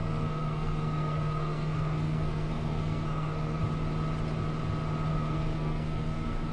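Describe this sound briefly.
Kubota M6040 tractor's four-cylinder diesel engine working steadily under load while pushing snow, with a high whine over the engine note.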